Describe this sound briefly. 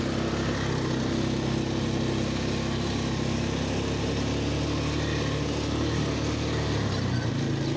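Four-wheeler (ATV) engine running steadily under way.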